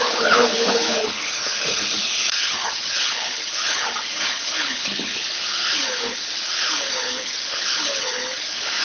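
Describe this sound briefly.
Angle grinder with a sanding disc running against wood, its motor pitch wavering up and down as it is pressed onto the curved wooden workpiece and eased off.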